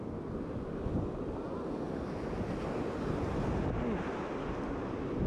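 Ocean surf breaking and washing up a sandy beach, with wind buffeting the microphone as a steady low rumble.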